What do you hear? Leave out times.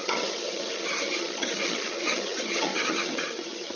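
Chopped vegetables sizzling as they fry in a pressure cooker, stirred with a spatula that scrapes and taps against the pot.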